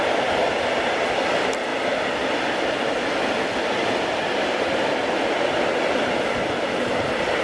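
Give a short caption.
Long freight train of open gondola wagons rolling past: a steady rumble and clatter of steel wheels on rail.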